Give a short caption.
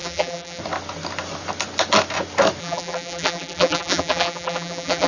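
Cardboard doll-box packaging being handled and pulled apart by hand: irregular crinkling and rustling with many small clicks and crackles.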